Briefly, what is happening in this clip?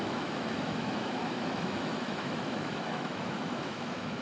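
Berlin S-Bahn electric multiple unit running past on the track below and moving away.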